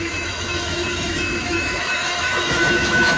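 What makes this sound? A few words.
train horn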